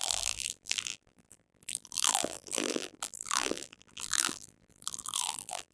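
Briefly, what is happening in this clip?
Biting and chewing crispy breaded fried chicken, the coating crunching loudly.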